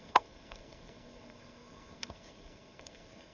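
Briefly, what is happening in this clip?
Handling noise from a handheld camcorder.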